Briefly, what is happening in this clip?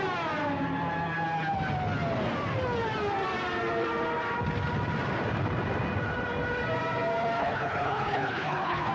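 Aircraft engines droning as several planes pass, the pitch sliding down again and again as each one goes by.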